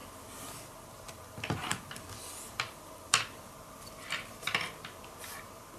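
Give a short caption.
Plastic K'nex rods and connectors being handled and snapped together: quiet, scattered sharp clicks and brief rattles.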